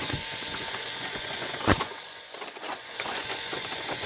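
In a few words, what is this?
motor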